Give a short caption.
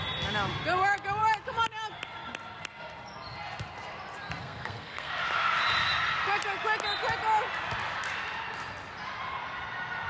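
Indoor volleyball rally in a large, echoing hall: the ball being hit.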